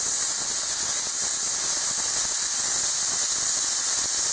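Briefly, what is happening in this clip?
A plasma cutter cutting half-inch steel plate: after a low steady hum.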